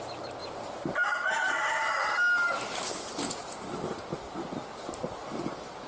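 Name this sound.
rooster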